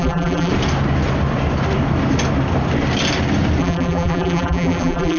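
Cabin of a 2002 Blue Bird CS transit bus under way: a steady drone from its Cummins ISC diesel drivetrain and road noise. Interior rattles and clicks sound over it, with one sharper click about three seconds in.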